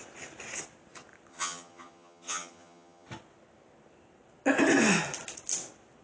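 Shell clicks and crackles from Dungeness crab and shrimp being picked apart by hand and eaten. About four and a half seconds in there is a short, loud vocal noise that falls in pitch, followed by a sharp snap.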